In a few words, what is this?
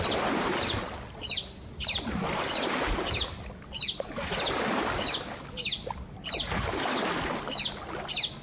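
water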